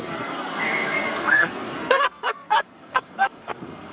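Ocean surf breaking with wind buffeting the microphone. About halfway through, the surf drops away abruptly and a high-pitched laugh follows, about six short 'ha' sounds in quick succession.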